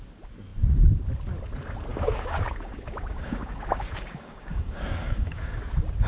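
Boots squelching through wet riverbank mud and a mesh prawn trap net being handled, with irregular soft thumps and rustles, loudest about half a second in, over a steady high insect drone. A brief vocal grunt falling in pitch near the end.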